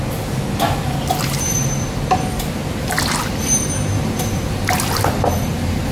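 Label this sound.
filling machine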